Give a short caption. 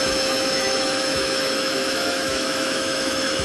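Electrolux Well Q6 handstick vacuum cleaner running steadily while its brush nozzle is worked across the floor: a constant motor whine holding one pitch.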